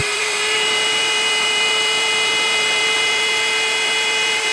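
CNC router spindle running with a steady high whine while its 1/4-inch end mill cuts a profile through bamboo plywood.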